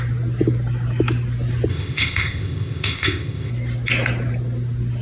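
Handheld clicker being pressed: three pairs of faint, sharp clicks, each a press and release, about a second apart, over a faint steady low hum.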